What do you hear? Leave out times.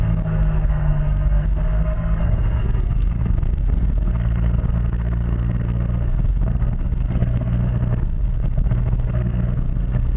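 Yamaha T-Max XP500 maxi-scooter's parallel-twin engine running under way.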